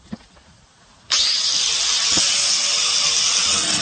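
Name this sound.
angle grinder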